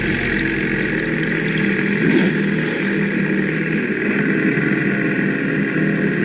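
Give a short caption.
Ski-Doo snowmobile engines idling steadily.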